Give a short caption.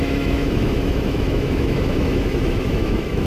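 2010 Yamaha TZR50 two-stroke single with a 70cc Airsal kit and Technigas exhaust, running at a steady cruising note that drifts slowly lower.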